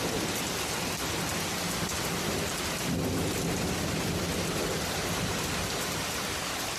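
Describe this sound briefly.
Heavy rain falling steadily.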